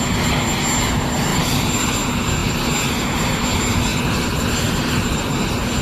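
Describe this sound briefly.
Aircraft turbine engines running on an airfield apron: a continuous, steady roar with a thin high-pitched whine held throughout.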